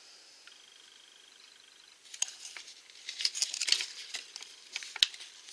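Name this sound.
plastic packaging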